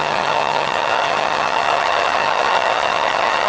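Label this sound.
motorcycle engine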